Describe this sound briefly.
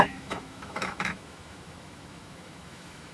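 Cookware handling.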